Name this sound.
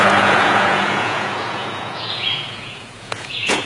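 outdoor ambience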